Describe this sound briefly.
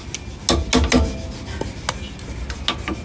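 Scattered clinks and knocks of metal tools and parts being handled during drum brake work.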